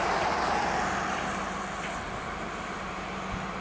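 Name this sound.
truck engine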